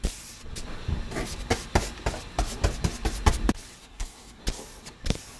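A wide bristle brush swishing and scrubbing acrylic matte medium onto paper in quick, irregular strokes.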